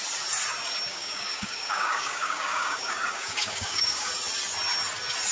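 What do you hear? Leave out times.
Vacuum cleaner running steadily, its floor nozzle pushed back and forth over tatami mats, with a thin high whine above the suction hiss.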